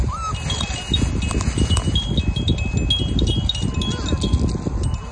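A string of short, high ringing tones, like chimes, sounding in the middle of the stretch over a low, scuffling rumble.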